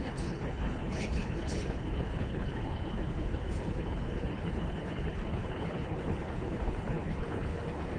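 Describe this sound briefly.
A DEMU passenger train running along the track, heard from its open doorway: the steady drone of the train and its wheels on the rails.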